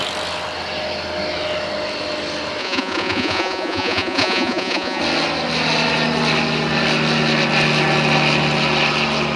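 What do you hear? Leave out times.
Aquila A211 light aircraft's Rotax 912 four-cylinder engine and propeller passing overhead.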